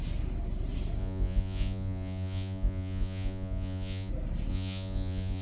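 Outdoor background noise: a steady low rumble with short, high hissy bursts about twice a second, and a brief high chirp a little after three and a half seconds in.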